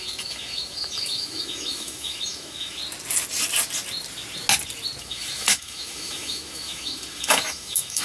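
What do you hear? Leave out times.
Running water pouring and splashing over vegetables in a bamboo basket as they are washed by hand.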